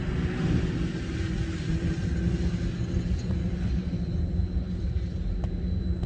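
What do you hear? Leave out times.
Snowmobile engine running across a snowfield.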